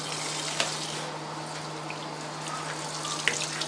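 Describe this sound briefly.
GE top-loading washing machine filling: water pours from the fill inlet into the tub in a steady rush.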